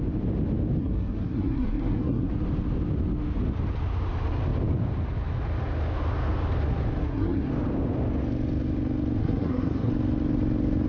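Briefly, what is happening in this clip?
Adventure motorcycle engine running at a steady pace while riding, over wind and road rumble.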